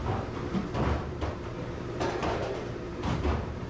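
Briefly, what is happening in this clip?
Dishes, metal pans and plastic dish racks clattering and knocking against a stainless-steel sink as they are handled in a restaurant dish pit, over a steady machine hum.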